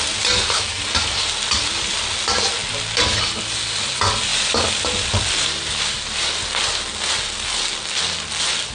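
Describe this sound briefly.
Chicken and eggs sizzling in an oiled wok over a gas flame, with a metal wok spatula scraping and clanking against the pan many times.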